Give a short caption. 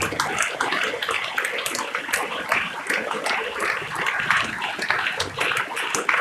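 A large audience applauding, dense and steady.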